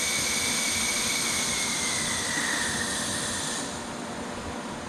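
Compressed air hissing steadily in a wastegate bench-test air line, with a faint high whistle that sags slightly in pitch. About four seconds in the hiss drops to a quieter level as the air pressure is turned down.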